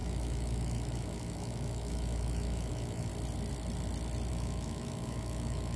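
Refrigeration vacuum pump motor running with a steady, even hum as it pulls a vacuum on an air conditioner's refrigerant lines after a leak repair.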